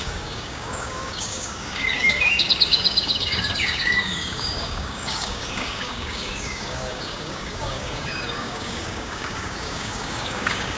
Karl-Heine-Kanal, Leipzig, Germany - canal ambience
ambience at Karl-Heine-Kanal, Lindenau, Leipzig
(Sony PCM D50, DPA4060)